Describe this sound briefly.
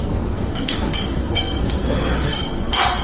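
Fingers mixing and scraping rice and chicken curry across a stainless steel plate: irregular short scrapes and clinks, some leaving a brief metallic ring.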